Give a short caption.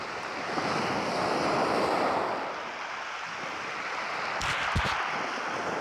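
Sea surf washing on a shingle beach with some wind on the microphone, the wash swelling and easing.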